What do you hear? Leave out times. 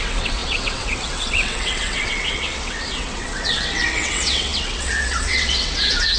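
Birds singing outdoors.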